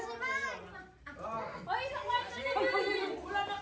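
Several people talking over one another in a room, some voices high-pitched, with a brief lull about a second in.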